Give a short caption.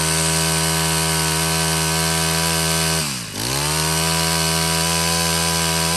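Honda GX25 25cc four-stroke brush cutter engine starting up and running steadily at high speed.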